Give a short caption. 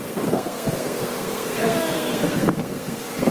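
Centurion Falcon Barefoot ski boat's inboard engine running at towing speed, with wind buffeting the microphone and the wake churning behind the stern.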